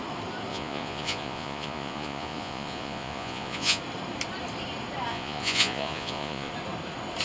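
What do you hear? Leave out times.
Steady rushing hum of the flight-deck ventilation and equipment cooling fans in a parked Airbus A380 with its engines shut down, broken by a handful of sharp clicks.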